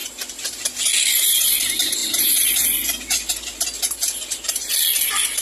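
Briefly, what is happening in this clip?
Cormorant chicks in the nest giving high, raspy begging calls in repeated bursts, with many small clicks running through them.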